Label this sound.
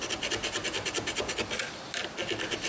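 metal file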